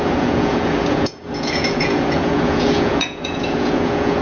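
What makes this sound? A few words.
ice in glass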